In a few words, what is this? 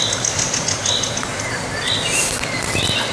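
bird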